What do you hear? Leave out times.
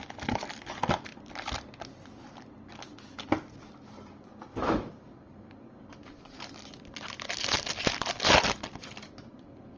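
Plastic wrapping crinkling and tearing as a sealed box of trading-card packs is unwrapped and opened, with foil packs rustling and cardboard knocking. The crinkling comes in bursts.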